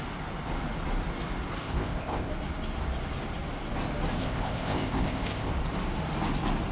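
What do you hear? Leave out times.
Busy railway station ambience: a steady low rumble and noise.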